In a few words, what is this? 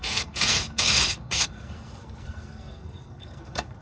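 aerosol spray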